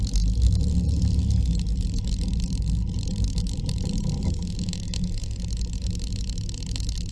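Motor scooter engines running: a steady low rumble of a scooter's engine close by, with other scooters of a ride-out and traffic passing, and a hiss of wind and road noise.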